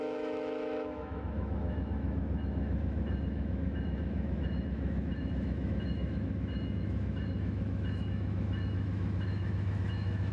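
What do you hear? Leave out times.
GE P42DC diesel locomotive pulling a passenger train away from a station stop, its engine running steadily and growing a little louder as it comes past.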